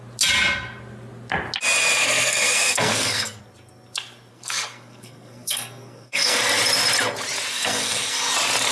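Power drill boring plug-weld holes through a steel bed-frame angle iron: two long runs of drilling with a high whine, short bursts and clicks between them, and a sharp knock about half a second in.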